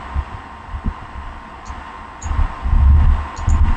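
A few faint computer mouse clicks, then a stretch of low thumps and rumble on the microphone in the second half.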